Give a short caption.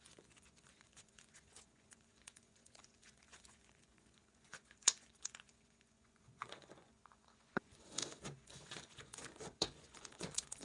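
Glossy slime packed with foam pieces being squished and kneaded by hand, giving wet crackling and popping.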